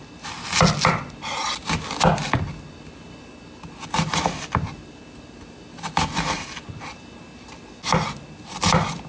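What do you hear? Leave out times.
Kitchen knife chopping an onion on a wooden cutting board: separate knocks of the blade against the board.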